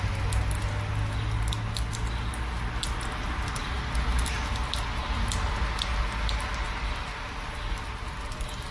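A thin stream of water running from a wall tap and splashing onto stone: a steady hiss with small sharp ticks scattered through it.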